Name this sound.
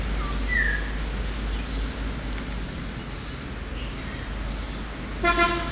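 vehicle horn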